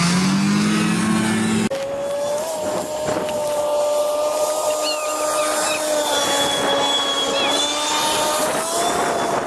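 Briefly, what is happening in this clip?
Snowmobile engine running steadily as it tows a person in a plastic sled across the ice, its pitch wavering up and down.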